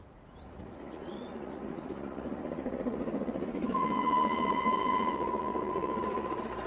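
Steam-hauled passenger train approaching, its rumble growing steadily louder. About four seconds in, the locomotive's whistle sounds one long steady note for about three seconds.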